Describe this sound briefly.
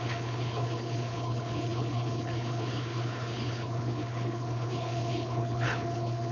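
Electric potter's wheel running with a steady hum, a leather-hard clay pot spinning in a Giffin Grip while a trimming tool scrapes it faintly now and then.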